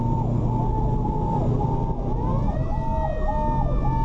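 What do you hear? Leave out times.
Fire engine sirens on an emergency response, heard from inside the cab.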